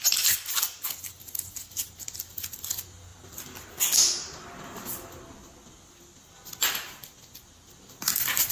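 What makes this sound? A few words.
slime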